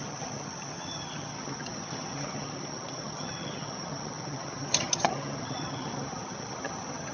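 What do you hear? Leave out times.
A steady, high insect drone with faint chirps now and then, broken by a few sharp clicks and knocks from a fire piston being struck and handled.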